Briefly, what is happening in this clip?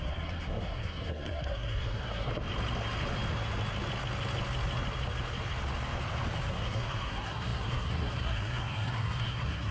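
Pickup truck driving.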